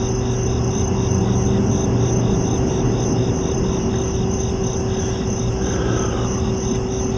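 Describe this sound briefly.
Night insects, crickets, chirring steadily in a fast, even pulse, with a faint steady hum underneath.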